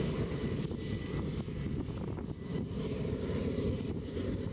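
Union Pacific diesel locomotive hauling a double-stack container train up a steep grade, its engine working hard with a steady, heavy drone.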